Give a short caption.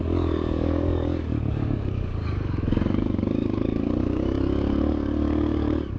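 Honda CRF230F dirt bike's single-cylinder four-stroke engine running under load, its revs dropping briefly several times and climbing again. A few short knocks sound over it.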